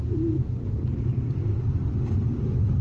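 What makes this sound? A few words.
background rumble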